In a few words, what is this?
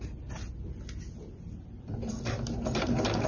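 sewing machine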